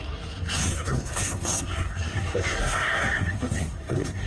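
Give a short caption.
Two French bulldogs play-fighting: short snorts, grunts and heavy breathing.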